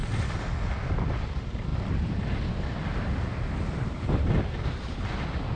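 Wind buffeting the microphone of a camera carried by a skier moving downhill, mixed with the hiss of skis sliding over packed snow; the rushing swells a couple of times.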